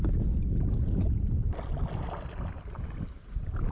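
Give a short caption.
Canoe paddling: paddle strokes splashing and gurgling in the water, with wind buffeting the microphone.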